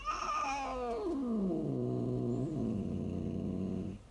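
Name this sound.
cat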